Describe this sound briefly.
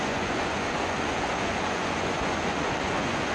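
Steady rushing of a rocky mountain trout stream, water running over stones and riffles.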